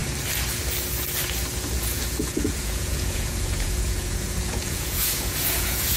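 Akara (black-eyed bean fritters) deep-frying in hot oil: a faint steady sizzle with scattered small crackles, over a steady low hum.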